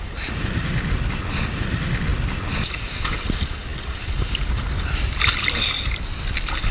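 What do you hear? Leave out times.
Wind rumbling on an action camera's microphone over water slapping and sloshing against a small boat's hull.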